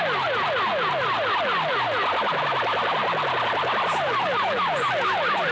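A stacked wall of horn loudspeakers on a DJ sound-box rig blasting a siren-like effect: a rapid, unbroken train of falling pitch sweeps, about two a second, very loud.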